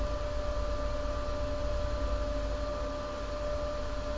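Steady electrical hum and hiss of the recording setup, with a constant mid-pitched tone and a low rumble underneath.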